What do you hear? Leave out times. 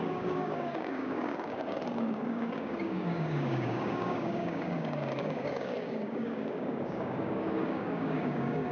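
Sports-prototype and GT race cars passing at speed one after another, a near-unbroken run of engine sound in which each car's note drops in pitch as it goes by.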